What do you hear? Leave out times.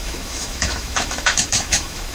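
Scattered light clicks and taps from handling a plastic samosa press and dough.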